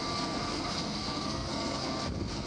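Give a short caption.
Milking machine vacuum system running steadily: a loud mechanical drone with a constant high whine.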